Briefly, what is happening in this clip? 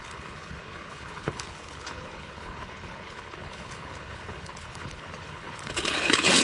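Log campfire crackling with scattered sharp pops, over a steady hiss of light rain.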